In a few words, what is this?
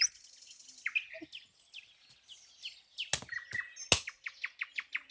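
bird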